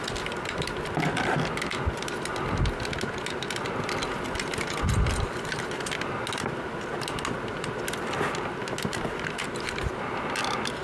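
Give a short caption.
Small irregular plastic clicks and snaps of a Transformers Energon Starscream action figure's joints and panels being moved by hand during its transformation to jet mode.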